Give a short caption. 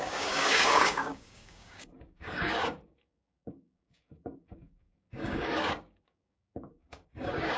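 Restored wooden fillister plane cutting a rebate along the edge of a board: a series of planing strokes, each the hiss of the blade peeling off a long shaving. The first strokes are long.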